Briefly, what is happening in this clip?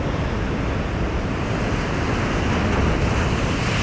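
Heavy surf breaking against a rocky shoreline: a constant loud rush of crashing waves and churning foam, with wind on the microphone.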